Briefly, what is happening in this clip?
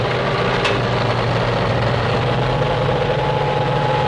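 Heavy vehicle engine running steadily with a low hum.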